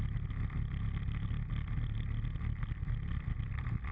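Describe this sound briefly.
ATV engine running steadily at trail speed, loud and unbroken, with a heavy low rumble from riding over a rough dirt trail.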